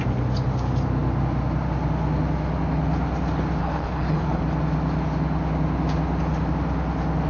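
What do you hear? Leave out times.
Fishing boat's engine running steadily, a constant low drone.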